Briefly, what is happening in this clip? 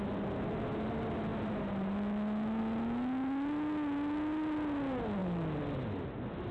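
Hyperlite Floss 5-inch FPV racing quadcopter's brushless motors and propellers whining in flight, recorded on the quad's own microphone.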